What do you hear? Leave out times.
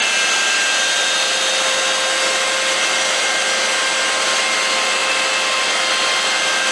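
Electric router with a roundover bit starting up.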